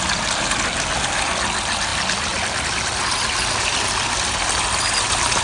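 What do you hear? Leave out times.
Water trickling and splashing steadily down a small tiered garden cascade fountain.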